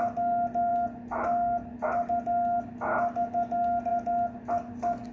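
Morse code sent on a 1963 Vibroplex Lightning Deluxe bug worked side-to-side as a sidetone of about 700 Hz, in dots and dashes, with faint clicks from the key. Short patches of receiver hiss come between characters. Near the end the tone stops and steady hiss remains.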